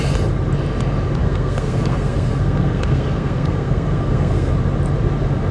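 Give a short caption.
Steady low mechanical rumble and hum with a faint high whine, and a few faint taps scattered through it.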